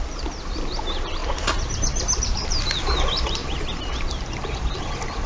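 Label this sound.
bird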